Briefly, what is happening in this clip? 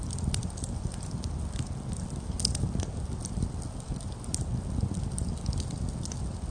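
Small wood campfire crackling, with frequent irregular sharp pops and snaps over a steady low rumble.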